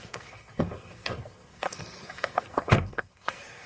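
Hyundai Ioniq 6 driver's door being opened and someone climbing into the seat, with faint clicks and rustles, then a firmer knock about three seconds in as the door shuts.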